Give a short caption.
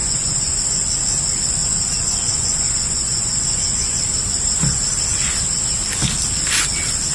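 Insects droning steadily at a high pitch.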